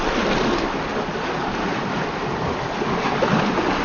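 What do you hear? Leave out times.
Sea surf washing on a beach.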